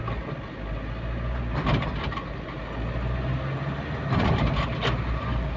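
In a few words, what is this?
car engine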